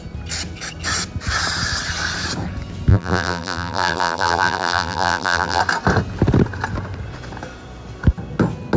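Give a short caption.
Differential parts scraping and rubbing about in a stainless steel bowl of cleaner.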